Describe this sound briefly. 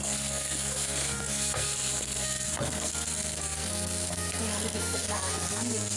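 Rice and vegetables sizzling in a hot nonstick frying pan as they are stirred and turned with a silicone spatula, with a few sharp taps and scrapes of the spatula against the pan.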